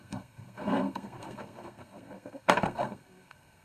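Hands handling objects on a workbench: rubbing and scraping, with a short sharp clatter about three-quarters of the way through.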